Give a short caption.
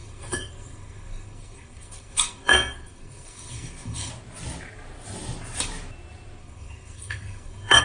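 Hand mixing wheat flour and water into a stiff dough in a bowl, with soft scraping and squishing and a few sharp, ringing clinks.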